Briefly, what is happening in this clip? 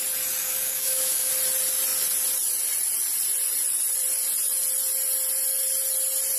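Ozone steam cleaner blasting steam into an air-conditioner's coil: a loud, steady hiss over a constant whine from the machine.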